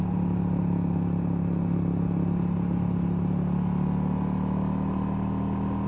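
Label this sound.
motorcycle exhaust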